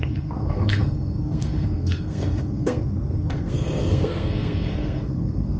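A person eating spicy noodles: a few sharp clicks of a metal fork against the plate while chewing, then a hiss of drawn air and, near the end, a long puff of breath blown out through pursed lips against the chilli heat.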